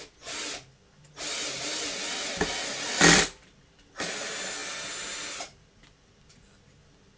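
Small cheap cordless drill on slow speed driving a 25 mm flat-head wood screw into timber. Three short bursts come first, then a run of about two seconds that ends in a sharp knock, then another run of about a second and a half.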